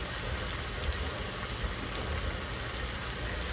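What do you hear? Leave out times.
Boneless tilapia fillets frying in butter in a pan, a steady sizzle.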